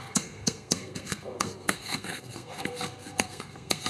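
A thin plastic paint cup being gripped and handled in the hands, giving a string of irregular sharp clicks and crinkles, about two or three a second.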